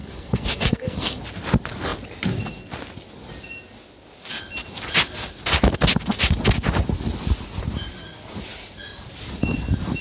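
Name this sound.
handling noise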